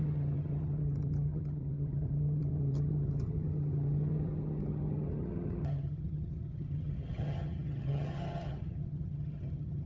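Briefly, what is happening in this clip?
Side-by-side UTV engine running at low revs, its pitch rising and falling with the throttle as the machine crawls over a rocky trail, with frequent clattering and knocking from rocks and the vehicle's body.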